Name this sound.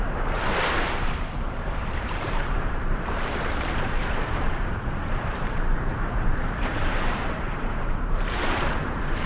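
water waves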